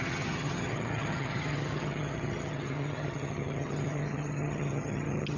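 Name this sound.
ambient noise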